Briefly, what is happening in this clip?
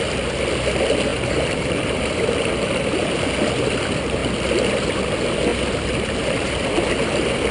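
Steady rush and gurgle of water streaming along a sailboat's hull as it runs downwind under spinnaker.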